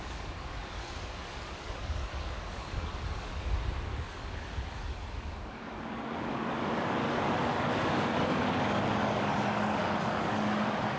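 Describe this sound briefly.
Jet airliner engine noise at a runway. First comes a low rumble with wind on the microphone as a Boeing 767 freighter rolls on a wet runway.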